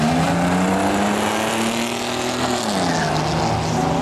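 2006 Pontiac GTO's 6.0 L LS2 V8, with long-tube headers and a full 3-inch exhaust, revving during a burnout in the water box, rear tyres spinning and smoking. The pitch climbs steadily for about three seconds, then drops sharply as the throttle comes off and settles lower.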